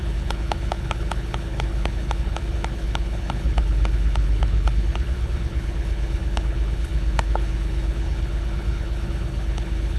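Rapid key clicks on a handheld OBD scan tool, about four a second for several seconds as a menu list is scrolled, then a few single presses, over a steady low hum in the car cabin.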